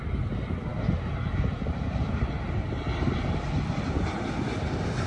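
Airbus A350-900's Rolls-Royce Trent XWB turbofans on final approach, a steady jet rush over a deep rumble. The higher hiss grows stronger in the second half as the aircraft draws nearer.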